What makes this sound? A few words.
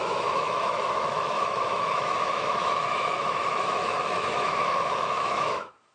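propane torch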